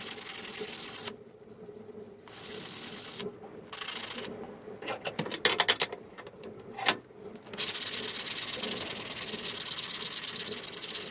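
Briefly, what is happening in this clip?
Steel blacksmith's hammer head clamped in a bench vise being sanded by hand with abrasive paper: long rubbing strokes in runs with short pauses.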